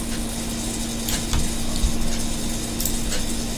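A few faint computer-mouse clicks, spaced irregularly, over a steady low hum.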